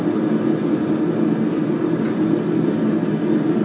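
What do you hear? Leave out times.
A steady, low rushing noise, as from a small forge's burner, while a knife blade is heated for heat treatment.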